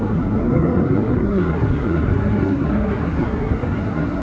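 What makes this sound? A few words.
engine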